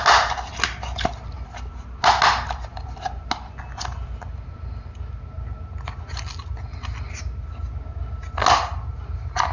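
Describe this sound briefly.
Small plastic toy microwave clicking and knocking as it is handled and its door is opened.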